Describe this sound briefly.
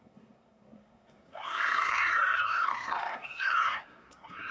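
Boys' voices yelling in mock caveman war cries.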